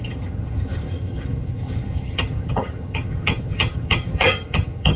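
Hammer tapping a cotter pin through the stud of a new outer tie rod end: light metallic ticks at first, then sharp metal-on-metal strikes about three a second from about halfway, the loudest near the end.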